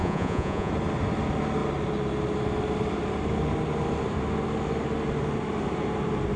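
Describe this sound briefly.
Kubota M6040SU tractor's diesel engine running steadily under load as it pulls a disc plough through field soil.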